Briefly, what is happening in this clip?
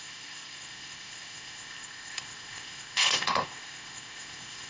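Bolt of a Savage Axis II .243 bolt-action rifle being worked by hand to chamber a round.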